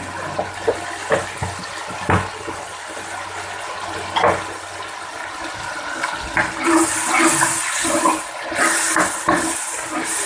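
Thick tomato-onion masala with potatoes bubbling and spattering in a pot, with a few sharp clicks of metal on the pot. From about seven seconds in, a louder sizzling hiss joins it as a metal spoon stirs through the gravy.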